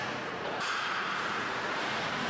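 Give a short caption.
Ice hockey game play in a rink: a steady wash of skates scraping the ice, broken by several thuds and knocks of the puck, sticks or players against the boards.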